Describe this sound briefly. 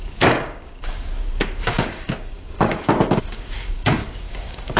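Tomos A35 engine parts (crankshaft, starter shaft, gear) and wooden blocks being handled and set down on a sheet-metal workbench. About a dozen irregular knocks and clanks are heard, some close together, over a steady low hum.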